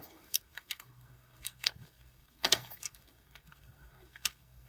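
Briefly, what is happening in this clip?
Click-type torque wrench used as a ratchet to run down a lifter bolt, its ratchet pawl giving faint, irregular clicks, some in quick little runs.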